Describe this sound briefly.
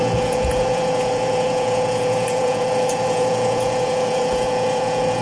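Steady two-pitched motor-like hum from a small appliance.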